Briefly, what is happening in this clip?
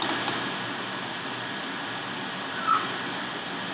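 Computer mouse clicking a few times over a steady low hiss.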